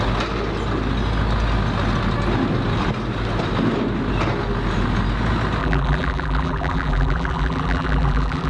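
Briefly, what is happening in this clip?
Scania R500 timber truck's V8 diesel engine running as the truck rolls slowly closer.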